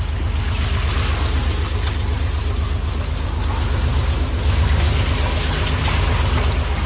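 Boat engine running steadily with a low, even throb, and water splashing and trickling along the hull.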